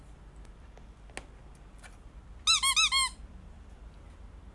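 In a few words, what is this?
squeak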